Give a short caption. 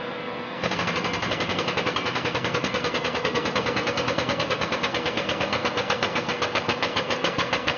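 Air pump of a 20-ton air-over-hydraulic bottle jack running with a rapid, steady chatter as it drives the ram down to press a steel truss plate into the wood.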